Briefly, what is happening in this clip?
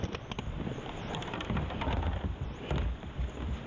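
Fast, high glacial river rushing, with wind buffeting the microphone in heavy low rumbles.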